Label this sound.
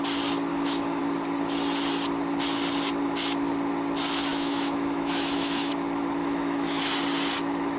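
airbrush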